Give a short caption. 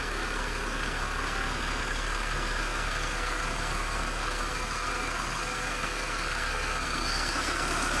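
Vehicle engine idling steadily.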